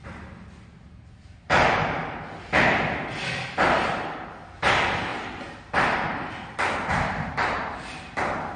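Mason's steel trowel knocking and scraping on wet cement at a concrete chamber cover, about one stroke a second. Each stroke starts with a sharp knock and tails off. The strokes begin about one and a half seconds in.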